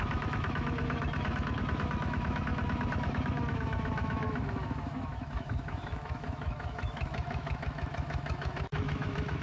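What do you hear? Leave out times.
Two-wheel walking tractor's single-cylinder diesel engine running with a rapid, even chugging beat while it pulls a trailer through rice stubble.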